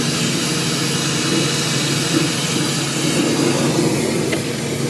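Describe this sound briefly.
Brazing torch flame burning with a steady hissing rush while a copper refrigeration line joint is heated and brazed.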